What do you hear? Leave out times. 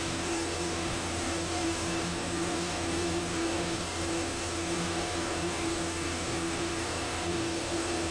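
Steady electrical hum with hiss on an otherwise empty soundtrack.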